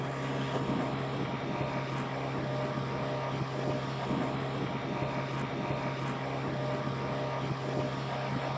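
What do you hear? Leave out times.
Motorbike engine running steadily at cruising speed.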